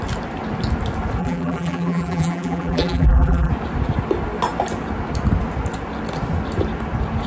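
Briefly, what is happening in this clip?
Two people eating rice and chicken curry with their hands: chewing, and fingers mixing and squishing rice on metal plates, with scattered small clicks and taps.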